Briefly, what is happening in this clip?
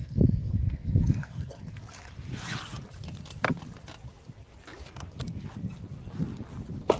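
Water splashing as a small hooked carp is played on the pole and drawn into the landing net.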